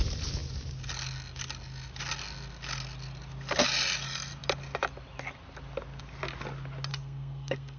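Metal rake tines scraping through grass and clicking against a lined waste bag: scattered sharp clicks with a short, louder scrape about three and a half seconds in, over a steady low hum.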